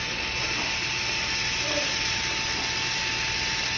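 Canon Ivy 2 mini photo printer running its paper-feed motor as it prints, drawing a sheet of Zink paper through: a steady mechanical whir with a thin constant whine.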